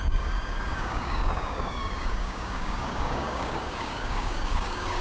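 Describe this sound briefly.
Ambulance sirens in traffic.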